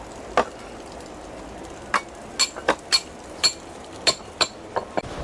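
A series of about ten sharp knocks with a brief ring, irregularly spaced, the last two close together a little past four and a half seconds in.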